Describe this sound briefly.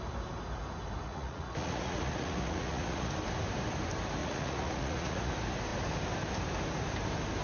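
Steady cabin noise of an Airbus A320-200 in flight: the rush of engines and airflow heard from a window seat.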